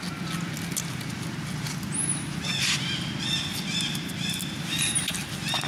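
Short, high-pitched chirping calls repeated in quick runs from about halfway through, with a few sharp clicks, the loudest near the end, over a steady low hum.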